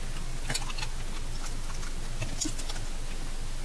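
A few light clicks and taps of a dial indicator being handled and set onto its holder, the clearest about two and a half seconds in.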